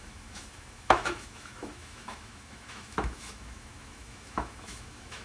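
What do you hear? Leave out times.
Stainless-steel bench scraper cutting down through soft dough and knocking on the countertop: a few short, sharp taps.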